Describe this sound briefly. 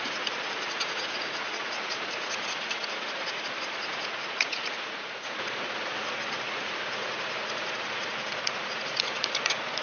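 Steel hand scraper scratching old sealant off the timing-chain end mating face of a BMW N47 diesel engine block: a steady rasping scrape with fine ticks.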